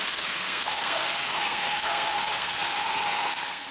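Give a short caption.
Many airsoft guns firing at once in rapid bursts, a dense crackling patter of shots and BB hits echoing through a warehouse hall.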